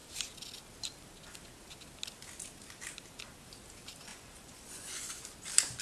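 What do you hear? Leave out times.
Scattered small clicks, taps and brief rustles of hands handling a broken Kinder Surprise chocolate egg shell.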